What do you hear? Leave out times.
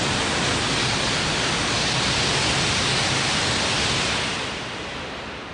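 Shinkansen bullet train passing through the station at high speed without stopping.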